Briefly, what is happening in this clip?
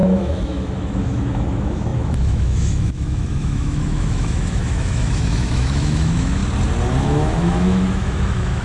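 Performance car engines revving hard as cars pull away from a car meet, the revs rising and dropping again and again in three spells.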